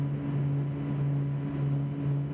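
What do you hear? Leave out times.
Turboprop airliner heard from inside the cabin in flight.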